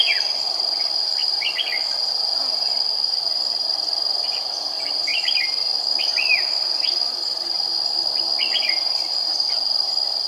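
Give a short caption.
Steady high-pitched insect drone.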